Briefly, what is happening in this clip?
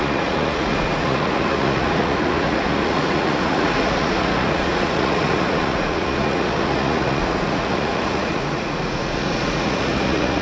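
Airliner jet engines running at idle on the apron: a steady, loud rush with a faint thin whine that comes and goes.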